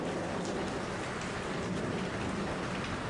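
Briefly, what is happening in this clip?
Heavy rain falling steadily.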